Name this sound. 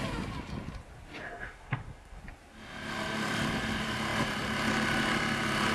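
woodworking tool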